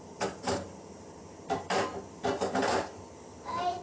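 Kitchen clatter: several sharp knocks and clinks of utensils and cookware being handled at the stove, with a quick cluster of knocks past the middle.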